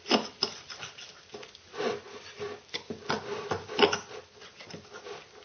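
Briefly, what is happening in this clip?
A fork beating flour and eggs in a bowl.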